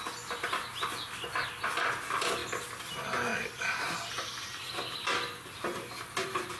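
Scattered clicks and knocks of a spin-on oil filter being worked off a Wheel Horse 520H's engine by hand, with one sharp knock about four and a half seconds in.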